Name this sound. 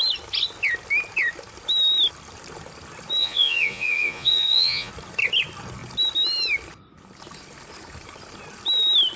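songbird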